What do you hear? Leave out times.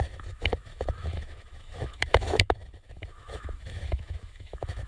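Kayak paddle strokes from an inflatable kayak: the paddle blades dipping and splashing in the water, with sharp clicks and knocks at irregular intervals.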